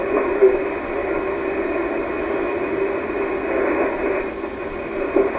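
Shortwave receiver audio in sideband mode on an HF aeronautical voice channel: a steady, narrow-band static hiss with a low steady tone running through it.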